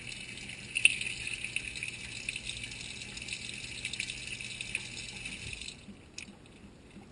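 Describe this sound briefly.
Water gushing into a Whirlpool WTW4900BW high-efficiency top-load washer's tub as it fills, heard from inside the drum.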